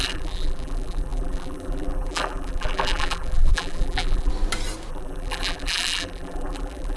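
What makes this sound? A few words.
spatula scraping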